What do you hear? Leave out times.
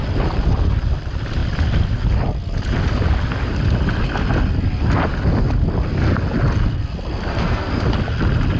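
Wind buffeting the camera microphone while a Santa Cruz mountain bike rolls fast down a dirt trail. The tyres rumble over dirt and rocks, and the bike clatters and knocks over the bumps again and again.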